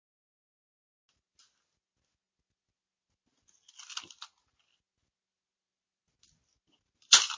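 Paper handling as fingers press glued paper tabs onto a journal page: a faint crinkle about four seconds in and a short, louder rustle near the end.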